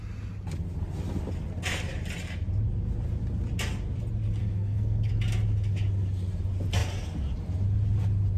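Pickup truck engine running low and steady while reversing with a trailer, heard from inside the cab, swelling slightly twice. A few sharp clicks or knocks sound over it.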